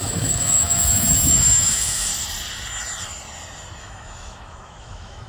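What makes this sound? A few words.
ducted fan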